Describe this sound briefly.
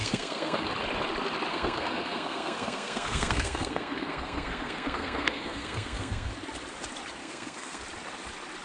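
Footsteps through wet woodland undergrowth, with irregular low thuds and sharp twig snaps, over a steady rushing noise from dry grass and branches brushing past.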